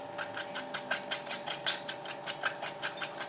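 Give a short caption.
A mesh strainer bag full of blended dragon fruit and pineapple pulp being squeezed and kneaded by hand, giving a scratchy rubbing sound with many quick irregular ticks.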